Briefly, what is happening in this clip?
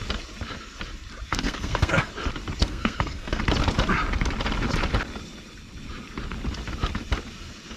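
Mountain bike descending a rough, muddy trail: the bike clatters and rattles in quick, irregular knocks over a steady rushing noise.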